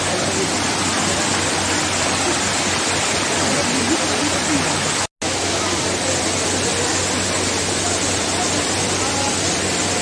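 Steady rush of flowing water at natural hot spring pools, with faint voices in the background. The sound drops out for an instant about five seconds in.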